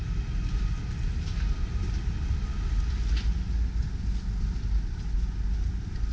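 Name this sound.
excavator engine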